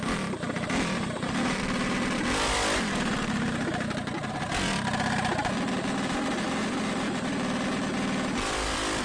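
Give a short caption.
A minibike's small single-cylinder engine running loudly and being revved.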